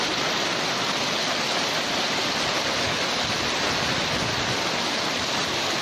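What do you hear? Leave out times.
Heavy downpour: a steady, even rush of rain falling on tarpaulin canopies and pouring off their edges in streams.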